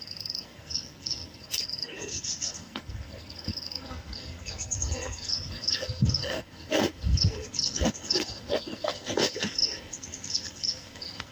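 A knife cutting through a raw head of cabbage: irregular crisp cuts, some of them sharper and louder, with high chirping in the background.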